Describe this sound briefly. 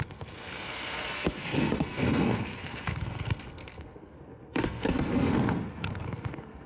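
A 1.2-inch, 80-shot 'Golden Palm' fireworks cake firing.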